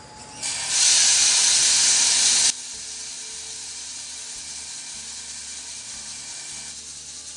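A 3 kg charge of green coffee beans rushes from the hopper into the roaster drum as a loud, even hiss for about two seconds, cutting off abruptly. After that the near-infrared roaster's drum and fan run steadily and more quietly.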